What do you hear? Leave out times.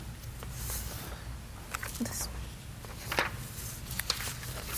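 Paper rustling as a photograph is handed over, and a person's footsteps on the floor, heard as a few scattered short clicks and rustles over a low steady room hum.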